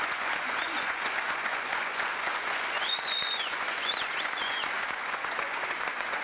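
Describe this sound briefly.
Studio audience applauding, starting suddenly and holding steady throughout.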